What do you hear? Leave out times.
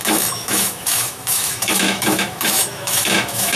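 A spatula scraping in quick repeated strokes across a paratha on a hot tawa, spreading oil over the bread.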